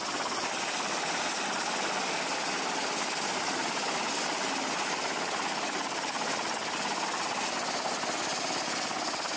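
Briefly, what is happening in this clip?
MH-60 Seahawk helicopter running on a flight deck, its rotors turning.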